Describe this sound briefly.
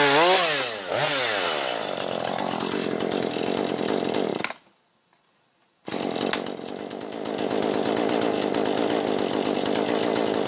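Jonsered CS2240 two-stroke chainsaw revving up and cutting through a log, its engine pitch wavering and dipping as the chain loads in the wood.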